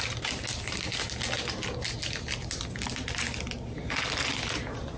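Small sofa-assembly screws and washers handled in the hand, a quick run of light clicks and rustling, with a louder rustle about four seconds in.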